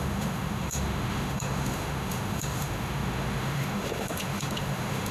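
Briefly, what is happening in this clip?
A Great Pyrenees chewing and smacking its mouth on a bite of cake: scattered sharp wet clicks at irregular gaps.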